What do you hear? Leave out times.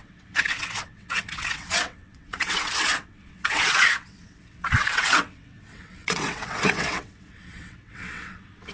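Wet cement plaster being spread and scraped onto a cracked concrete wall.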